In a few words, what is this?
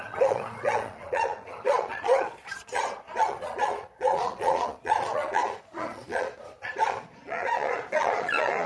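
dog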